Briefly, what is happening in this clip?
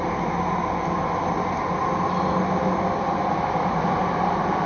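Jakarta MRT train running at speed between stations, heard from inside the passenger car: a steady rumble and hum of wheels and traction.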